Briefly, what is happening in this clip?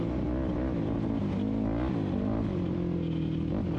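Single-cylinder sport ATV engine under way, revving up and easing off again and again as it is ridden along a dirt trail, heard from the machine itself.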